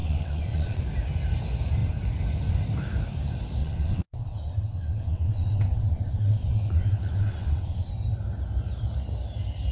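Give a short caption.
Outdoor ambience.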